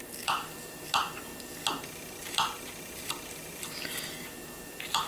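Knife and fork clinking against a china plate while cutting through a pork chop: four sharp clicks about two-thirds of a second apart, a faint one, then one more near the end.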